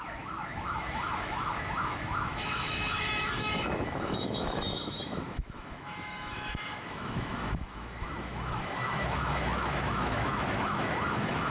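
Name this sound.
siren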